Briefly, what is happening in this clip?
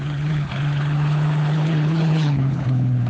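Off-road 4x4 engines running under load on a rough grass course.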